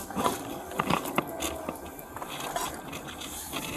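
Handling noise of an Axon Body 3 body-worn camera rubbing against the officer's clothing as he moves in a patrol car's driver's seat: a run of scrapes and rustles broken by sharp clicks and knocks.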